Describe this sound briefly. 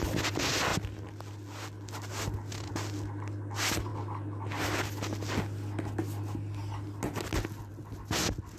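A series of short, irregular rustles and scrapes, with no steady rhythm, over a steady low hum. The rustles and scrapes are handling noise from the moving phone and nearby objects.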